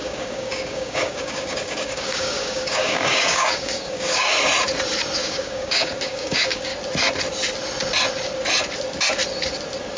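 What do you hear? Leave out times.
Black Sharpie felt-tip marker drawing on paper.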